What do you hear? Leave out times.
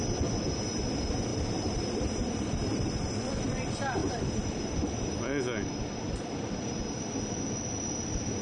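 Bernina Express train running on the rails, a steady rumble of wheels and carriage heard from inside a coach, with a high, steady whine throughout.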